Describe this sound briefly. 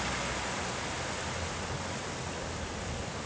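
Cars and trucks driving through a flooded street, their tyres throwing water out to the sides in a steady rushing splash, with wind buffeting the microphone.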